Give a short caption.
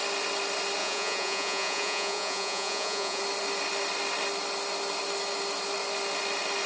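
Boxford BUD lathe running while turning down the outside diameter of a brass workpiece: a steady machine hum with several constant tones.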